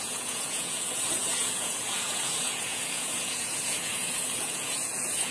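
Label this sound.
cooking food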